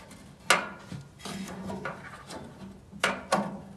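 A few light metal clinks and knocks, with some rubbing, as the pellet stove's auger motor assembly and its metal bracket are worked into place over the mounting bolts: one knock under a second in, two more a little past three seconds in.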